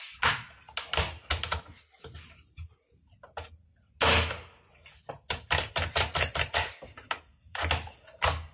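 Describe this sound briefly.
Small metal and plastic parts of a Stihl 017 chainsaw's carburetor and throttle linkage clicking, tapping and knocking as they are fitted by hand, in an irregular run of short sharp sounds.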